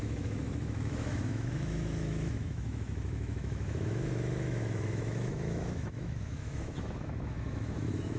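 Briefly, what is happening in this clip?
KTM 390 Adventure's single-cylinder engine heard from the rider's seat, its note rising several times as the bike accelerates up through the gears. In the later part the engine settles and wind rush dominates.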